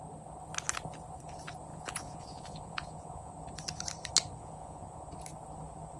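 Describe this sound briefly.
Scattered small plastic clicks and taps from toy markers and their caps being handled and knocked together.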